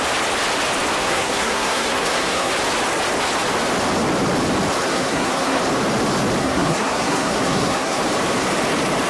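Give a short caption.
MV-22 Osprey tiltrotor running on deck with its proprotors turning, heard as a steady, even rushing noise with little low rumble.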